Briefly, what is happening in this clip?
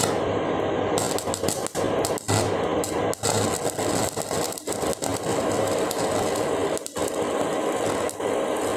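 Stick-welding arc from a Shakti Technology MMA-200G inverter welder set to about 200 A, burning a 3.15 mm electrode: a steady crackle and sputter with frequent sharp pops.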